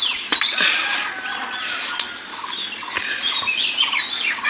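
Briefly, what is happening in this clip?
Birds chirping and calling in short, gliding notes.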